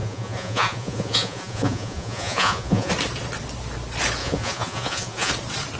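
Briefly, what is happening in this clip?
White slime being kneaded and squeezed by hand, giving faint irregular small clicks and pops.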